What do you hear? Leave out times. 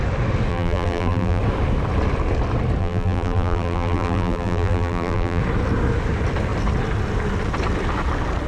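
Wind rushing over the microphone of a mountain bike descending a gravel track at speed, with the tyres rolling and rattling over loose stones.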